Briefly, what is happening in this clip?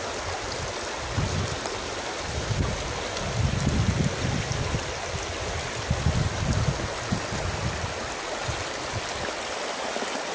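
Shallow, rocky stream flowing, a steady rush and babble of water over stones.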